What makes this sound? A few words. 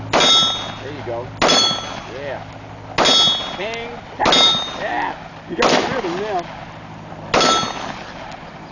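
rifle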